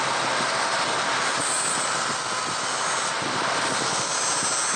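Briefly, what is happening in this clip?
Bench grinder running while a small steel plane screw, held in pliers, is pressed against its spinning wheel to clean it: a steady whirring, hissing grind.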